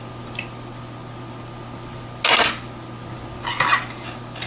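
Trading cards being handled at a desk: a sharp, brief click and rustle about two and a half seconds in, the loudest sound, then softer rustles near the end over a low steady hum.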